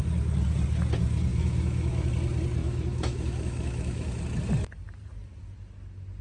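Car engine running close by with a deep, steady rumble, rising briefly just before it cuts off abruptly about four and a half seconds in. A quieter low rumble with a few light clicks follows.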